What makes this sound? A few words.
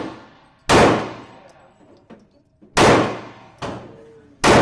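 pistol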